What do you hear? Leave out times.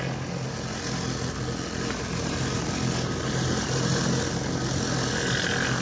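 Pressure washer running steadily while a surface cleaner is pushed over concrete: a constant engine hum under the hiss of its spinning spray bar blasting the surface.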